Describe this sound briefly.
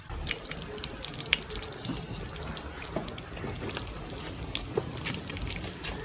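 Breadcrumb-coated chicken cutlets deep-frying in hot oil in a metal pot.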